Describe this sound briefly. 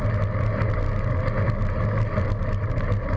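Steady, unchanging drone of travel along a road from a camera mounted low on the moving vehicle: road and wind noise over a constant low hum.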